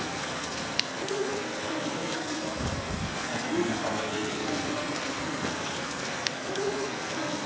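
Playback of a steady-hissing field recording with a faint, wavering voice buried in the static, presented as an EVP of a girl's disembodied voice saying "Please don't kill me." A brief low rumble about two and a half seconds in.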